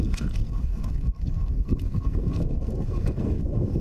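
Wind buffeting the microphone as a heavy, steady low rumble. Through it runs a faint short chirp, repeated evenly about three times a second.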